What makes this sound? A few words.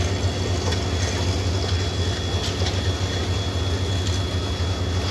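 background noise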